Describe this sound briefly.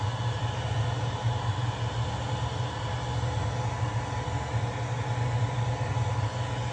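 Electric hot-air blower running steadily, heat-setting freshly airbrushed water-based paint on a lure. It is a constant low hum under an even hiss.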